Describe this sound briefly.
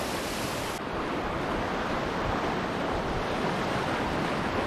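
Small breaking waves washing in the shallow surf, a steady hiss of water with wind noise on the microphone.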